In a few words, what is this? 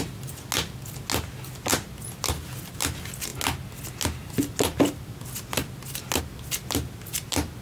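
trading cards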